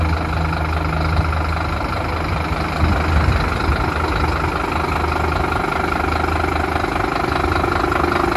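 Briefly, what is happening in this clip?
A 2009 Scania G270 truck's nine-litre five-cylinder diesel engine idling steadily.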